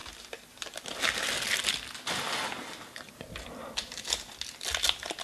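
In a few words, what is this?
foil wrapper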